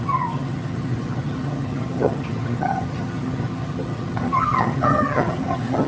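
Newborn puppies whining and giving little howls: a few short, high squeaks, then about four seconds in a run of overlapping rising-and-falling whines from several pups at once. A steady low hum runs underneath.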